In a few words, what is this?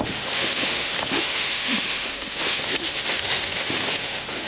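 wind noise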